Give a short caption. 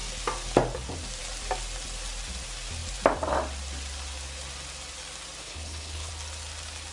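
Diced mushrooms, capsicum and peas sizzling steadily in a nonstick electric frypan.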